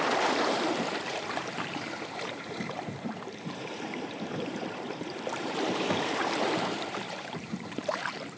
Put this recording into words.
Recorded on a calm morning with Zoom H1 placed on mini tripod as close to the waves as possible.